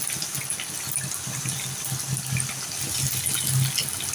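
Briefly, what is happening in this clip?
Batter-coated chicken wings frying in hot oil in a pan: faint, irregular crackling and popping.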